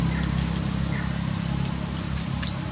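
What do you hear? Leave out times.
Steady high-pitched drone of an insect chorus.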